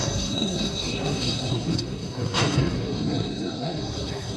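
Train rolling slowly along a platform, heard from on board: a steady low rumble with high wheel squeal, and one sharp knock about two and a half seconds in.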